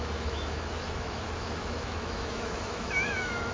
Soundscapes > Nature
Hawthorn ambience 04/22/2022
Magical sound around hawthorn tree in full bloom
farm-land, cat, sound-tree, hawthorn, bees, field-recordings, Sounds-trees, psychedelic, fairy-tree